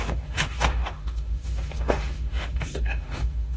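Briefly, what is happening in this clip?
Plastic pocket sleeves of a ring binder crinkling and rustling as pages are handled and turned, in irregular short crackles over a steady low hum.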